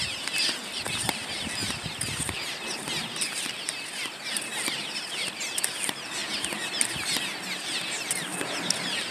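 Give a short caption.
Fast-flowing river swollen by heavy rain: a steady hiss of rushing water, with scattered small ticks and rustles through it.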